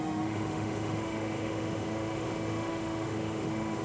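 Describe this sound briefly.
Two-stroke engine of a Kisan Kraft KKC SP6522 chainsaw running steadily while its carburettor screws are turned.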